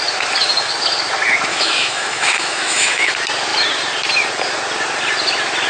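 Rosy starling giving faint, scattered short chirps and squeaky notes mixed with sharp clicks. The loudest sound is a single sharp click a little past halfway.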